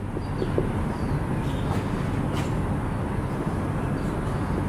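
A steady rushing mechanical noise swells in just before and holds level throughout, with a few faint strokes of a marker on a whiteboard.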